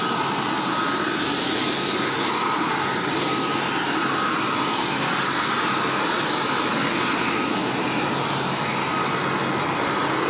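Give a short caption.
Chinook twin-rotor helicopters running nearby: a steady, dense engine and rotor noise with a high whine and slow pitch glides.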